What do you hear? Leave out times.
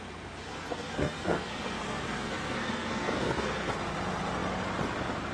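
Road traffic heard from a moving bicycle: a car passes close by.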